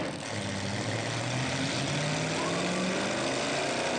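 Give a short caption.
Demolition derby cars' engines revving hard with their pitch repeatedly rising and falling, as the cars push against each other and spin their wheels in the dirt.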